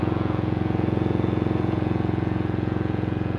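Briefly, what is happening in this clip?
Simplicity lawn tractor engine running at a steady speed.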